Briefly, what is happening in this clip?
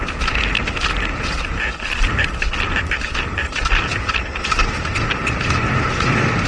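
Wind buffeting a helmet-camera microphone as a horse speeds up into a gallop, under a low steady rumble, with many irregular clicks and knocks from hoofbeats and tack.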